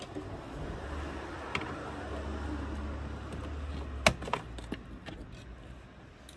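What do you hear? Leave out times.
Hand-work noise on a car heater box: scattered clicks and light rustling as gloved hands work a retaining clip and the plastic and metal parts around it.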